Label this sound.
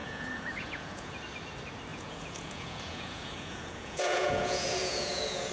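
steam whistle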